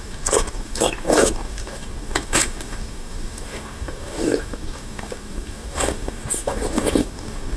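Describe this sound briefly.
Close-miked eating sounds: a person chewing boiled eggs and slurping a spicy egg sauce from a bowl, with scattered sharp clicks of chopsticks and the ceramic bowl.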